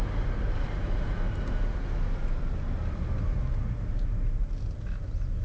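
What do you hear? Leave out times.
The S85 V10 engine of a 2006 BMW M5 running at low revs, around 2000 rpm, while the car is driven gently in third gear, heard from inside the cabin as a steady low rumble. The pitch drifts slowly up and down a little.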